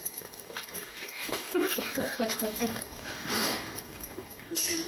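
A cat chewing a piece of raw broccoli, with small crunching clicks, and a few short low animal noises about two seconds in.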